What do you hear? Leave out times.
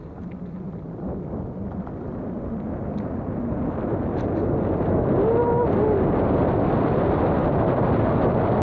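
Wind buffeting the handlebar action camera's microphone, with tyre rumble from a bicycle descending a paved trail at speed.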